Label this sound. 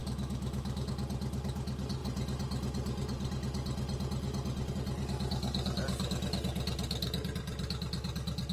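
motorcycle engine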